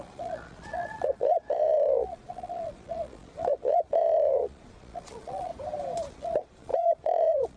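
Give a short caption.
Spotted dove cooing: a rapid, continuous series of low, falling coo notes, used as a decoy call to lure wild doves.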